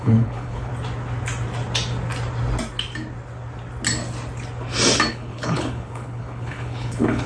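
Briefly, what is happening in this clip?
Metal chopsticks and spoons clicking and tapping against ceramic bowls and dishes during a meal, in scattered irregular strikes over a steady low hum.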